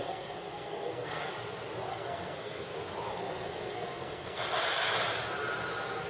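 Electric train running on the rails, a steady rumbling noise heard from on board. About five seconds in comes a short, loud hiss of air.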